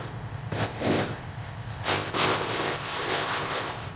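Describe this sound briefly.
Paper rustling and soft handling noises as an old rare book's pages are opened and the book is moved about on a fabric book pillow.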